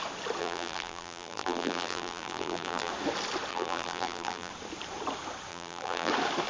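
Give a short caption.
Shallow stream running over rocks, with repeated splashing as two people wade through the water.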